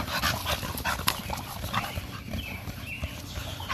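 Two American Bully dogs play-fighting on grass: low, rough dog vocalising and scuffling, with a few faint short high sounds around the middle.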